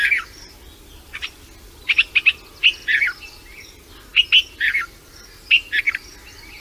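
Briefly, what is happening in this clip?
Red-vented bulbul calling.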